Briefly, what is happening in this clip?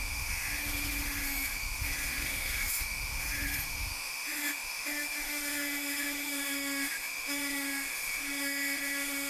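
Dremel rotary tool fitted with a brass wire brush wheel.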